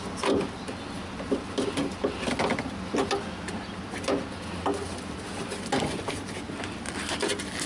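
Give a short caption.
Irregular clicks, taps and knocks of plastic clips and fittings being worked by hand in an open Toyota RAV4 door.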